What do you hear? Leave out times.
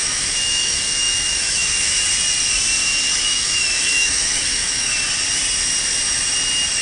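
Modelzone Thunder infrared indoor micro helicopter in flight: the steady high whine of its small electric motors and spinning rotor blades.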